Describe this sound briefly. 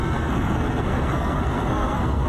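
JR Shikoku 8000 series electric express train passing close by: a loud, steady, deep rumble that holds level throughout.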